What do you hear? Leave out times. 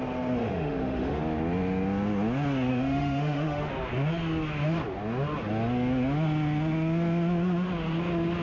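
Dirt bike engine, heard from the bike itself as it is ridden around a motocross track, revving up and falling back again and again as the throttle is worked.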